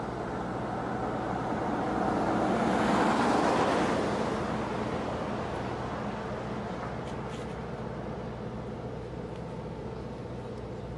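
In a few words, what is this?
car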